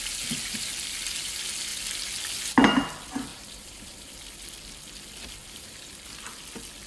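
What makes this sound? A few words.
frying sizzle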